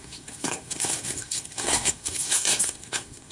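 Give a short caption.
Crisp cabbage leaves being pulled and torn apart, a scatter of sharp snaps and rustles.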